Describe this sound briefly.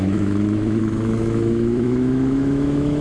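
BMW S1000RR inline-four superbike engine pulling under steady acceleration, its note rising slowly as speed climbs, with wind noise over the microphone.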